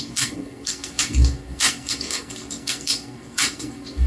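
Qiyi 3 cm mini Rubik's cube being turned by hand to scramble it: irregular plastic clicks as the layers turn, with two dull low bumps about one and a half seconds in and near the end.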